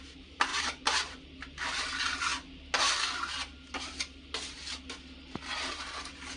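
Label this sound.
putty knife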